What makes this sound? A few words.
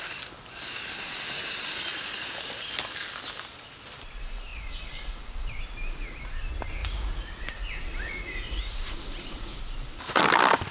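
bird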